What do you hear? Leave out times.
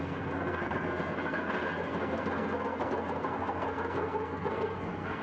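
Diesel engines of Cat high-reach demolition excavators running steadily under hydraulic load, with a few sharp cracks and knocks of concrete and steel being broken by their tools.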